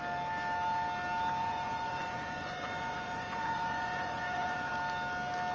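Fire engine sirens sounding together, a steady, unbroken drone of two held pitches that neither rise nor fall.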